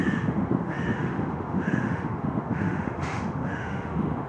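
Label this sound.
bird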